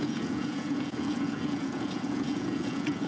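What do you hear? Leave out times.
Electric stand mixer running steadily, its dough hook kneading bread dough in a stainless-steel bowl.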